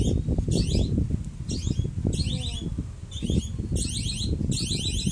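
A short, shrill high-pitched chirp repeated evenly about one and a half times a second, over soft rustling and handling noise.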